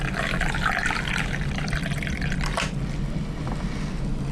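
Water running and trickling, with a sharp click a little before three seconds in.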